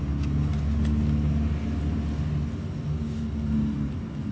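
A low, steady motor rumble with a slightly wavering pitch, like an engine running. A couple of faint clicks come about half a second and a second in.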